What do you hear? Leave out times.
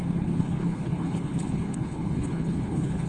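Car engine and tyre noise heard from inside the cabin while driving.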